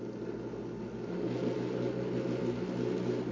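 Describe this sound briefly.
Countertop blender motor running, churning a cornmeal cake batter; the motor is steady and gets louder.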